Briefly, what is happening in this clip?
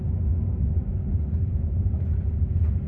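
Electric bus traction motor whining over a steady low road rumble from the cabin, the whine drifting slowly down in pitch.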